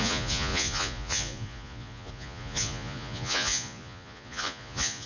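Taurus T4 5.56 semi-automatic rifle firing a string of about ten single shots at an uneven pace, some in quick pairs and others a second or more apart, each a sharp crack.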